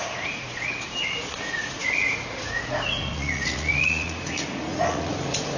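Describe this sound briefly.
Small birds chirping over the steady rush of a flowing creek.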